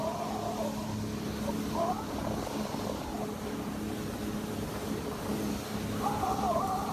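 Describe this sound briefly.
Jet ski engine running at speed, a steady drone, with rushing wind and water spray over it.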